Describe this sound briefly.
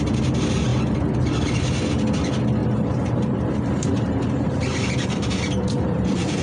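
Interior noise of a moving LiAZ 6213.21 articulated city bus: its MAN D0836 six-cylinder diesel engine runs steadily under tyre and road noise.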